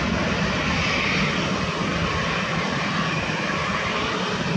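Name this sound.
jet airliner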